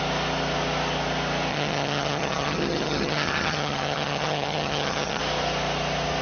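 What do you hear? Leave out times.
High-speed handheld rotary sander and polisher running against a stainless steel tank, a steady machine whine whose pitch shifts several times.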